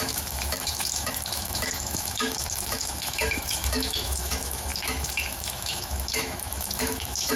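Hot oil sizzling and crackling in a metal kadai as a pua pithe fries, while a metal spatula moves through the oil and splashes it over the cake, with soft repeated knocks about twice a second.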